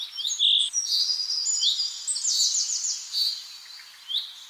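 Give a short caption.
Birdsong.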